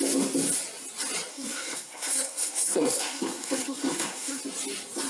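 A whiteboard duster rubbing across a whiteboard in irregular wiping strokes, erasing marker writing.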